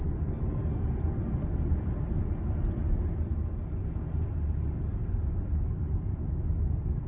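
Steady low rumble of a running vehicle.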